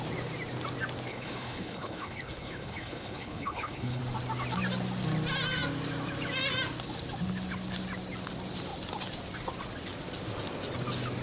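A flock of young chickens clucking and peeping, with many short calls scattered throughout and two louder warbling calls about five and a half and six and a half seconds in.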